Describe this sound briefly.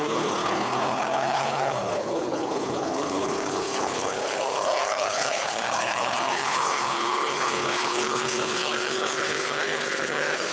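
Big lifted mud truck engines revving hard as they plough through a mud pit.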